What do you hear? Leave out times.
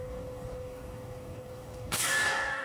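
Three shots from an AEA Element MAX .457 big-bore PCP air rifle, each heard as a sharp clang as the slug strikes the thin 1/8-inch steel backing plate behind the paper target. The plate rings on in a steady, slowly fading tone after each hit.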